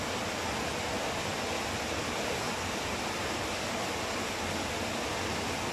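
Steady, even rushing hiss with no distinct knocks or clicks.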